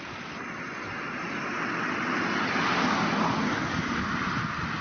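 Nyxair ATR 42-500's two Pratt & Whitney PW127 turboprop engines and propellers at climb power as the airliner flies away just after leaving the runway. A steady, noisy drone that swells to its loudest about three seconds in, then eases slightly.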